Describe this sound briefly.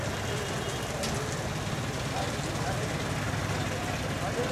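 A steady low engine rumble runs under scattered, indistinct voices of people talking nearby.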